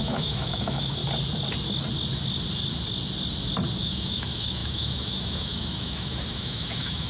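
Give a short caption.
Insects chirring steadily in a high band.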